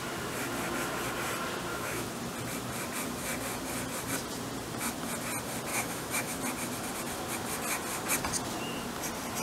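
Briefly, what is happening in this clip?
A 2B graphite pencil scratching faintly on drawing paper in many short, quick shading strokes.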